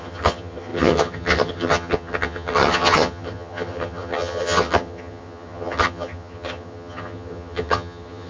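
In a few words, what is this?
keyboard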